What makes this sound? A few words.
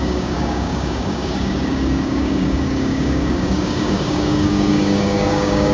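train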